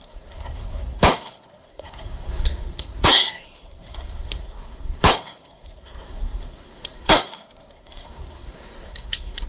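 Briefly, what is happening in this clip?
Shot timer gives one short beep.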